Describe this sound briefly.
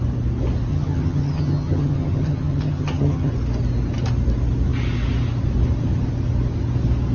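A steady low rumble.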